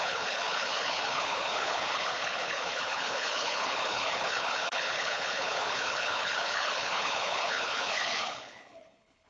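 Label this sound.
hair dryer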